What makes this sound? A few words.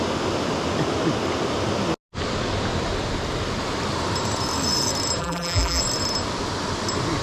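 stream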